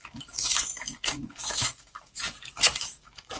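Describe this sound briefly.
Packaging crinkled and torn open by hand to unwrap a fat quarter of fabric: a run of irregular crackling rustles.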